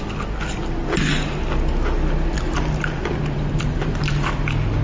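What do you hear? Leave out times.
A person eating, heard up close.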